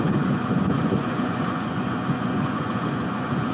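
Yard tractor's diesel engine running steadily, with gusts of wind rumbling on the microphone.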